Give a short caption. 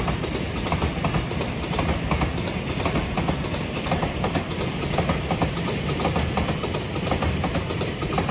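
Container freight train passing.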